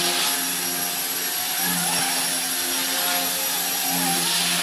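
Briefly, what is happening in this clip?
Blade mCP X BL micro collective-pitch RC helicopter in flight: the steady whine of its brushless motor and the whir of its rotor blades, swelling and easing several times.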